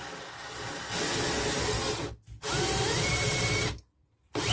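Handheld power drill with a 2 mm high-speed steel bit drilling pilot holes into an aluminium pedal enclosure. It runs in three bursts with short stops between, and its motor whine rises in pitch as it spins up each time.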